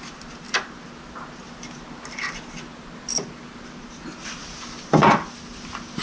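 Hand tools handled on a plywood turntable: faint small clicks and rubs, then two short wooden knocks about five and six seconds in, as a hammer and a wooden dowel are set down on the board.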